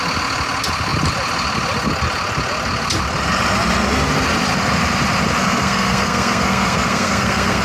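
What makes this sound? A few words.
loader engine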